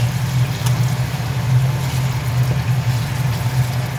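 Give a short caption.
A washing machine runs with a steady low hum and the wash of water inside it. Scattered light clicks come from a spatula stirring spice paste in a wok.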